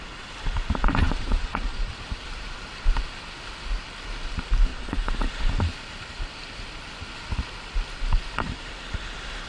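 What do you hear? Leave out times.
River rapids rushing: a steady wash of white water over rocks, with a few sharp clicks and knocks scattered through it.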